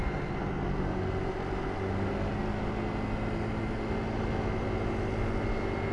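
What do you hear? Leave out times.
GY6 four-stroke single-cylinder scooter engine running under way, heard from the rider's seat, its pitch stepping up and down as the throttle and road speed change.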